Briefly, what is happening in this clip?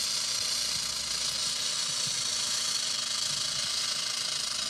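Rattlesnake rattling its tail.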